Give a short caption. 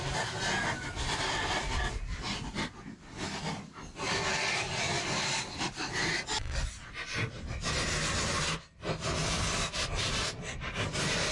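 Repeated scraping strokes of a hand tool on the steel mower deck of a John Deere Z425B, coming in bursts with short pauses.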